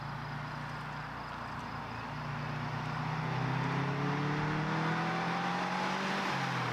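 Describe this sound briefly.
Car engine accelerating away down the road.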